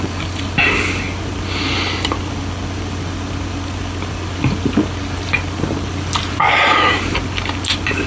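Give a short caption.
A man drinking soda from a glass bottle: faint swallowing and wet mouth sounds with small clicks.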